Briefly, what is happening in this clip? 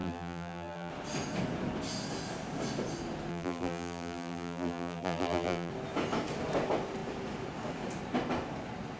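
JR 313 series electric train gathering speed: the motor whine rises in pitch over the steady running noise.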